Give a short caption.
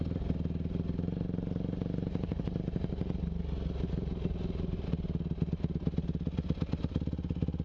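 Dirt bike engine running steadily while riding, its pitch holding fairly even.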